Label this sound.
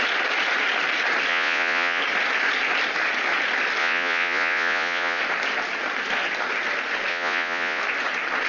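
audience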